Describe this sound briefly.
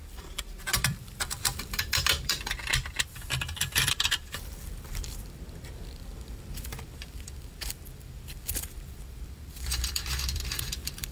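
Handling and fitting small painted metal toy parts.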